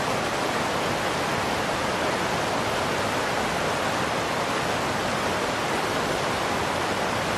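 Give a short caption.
A steady, unchanging rushing noise like torrential water, level and even throughout with no distinct events.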